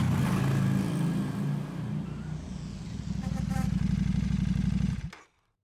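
Motorcycle engine running hard, easing off, then revving up again before cutting off abruptly about five seconds in.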